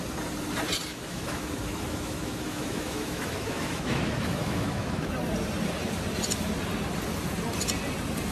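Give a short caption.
Factory assembly-floor din: steady machinery noise with occasional clanks of metal and tools, and indistinct voices.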